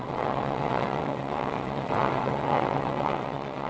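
Steady rushing rumble of running machinery, swelling and easing every second or so.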